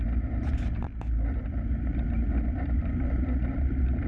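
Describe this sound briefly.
Polaris ATV engine running steadily under way on a dirt trail.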